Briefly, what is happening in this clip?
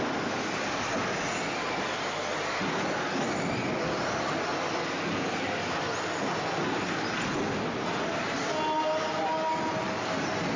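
1/10-scale two-wheel-drive electric off-road RC buggies racing on an indoor carpet track: a steady din of small motors, gears and tyres, with high motor whines that rise and fall as the cars speed up and slow down.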